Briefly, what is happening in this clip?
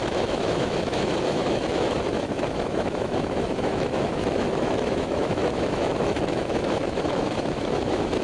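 Honda CBR600F3 inline-four motorcycle engine running at road speed under a steady rush of wind on the microphone, the engine note wavering slightly.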